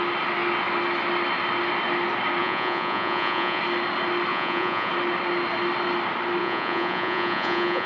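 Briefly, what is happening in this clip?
Jet engines of Air Force One, a Boeing 747 (VC-25A), taxiing: a steady rushing noise with a constant droning tone, growing slowly louder as the plane comes closer.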